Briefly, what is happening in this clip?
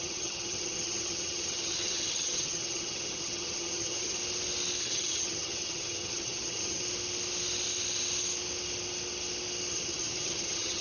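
Belt grinder running with a steady hum while the blade of a Takeda nakiri is pressed lightly to the moving belt in about six passes.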